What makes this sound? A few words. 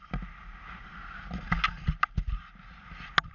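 wind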